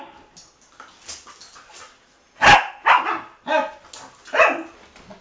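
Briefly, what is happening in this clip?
Young dogs at rough play.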